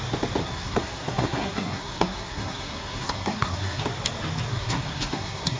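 Scattered faint clicks and taps from eating at the table: clear plastic food tubs handled while slices of green mango are picked out and chewed.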